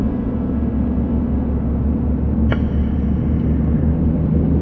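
Steady engine and road rumble of a moving vehicle heard from inside the cab. A brief click with a short high ring comes about halfway through.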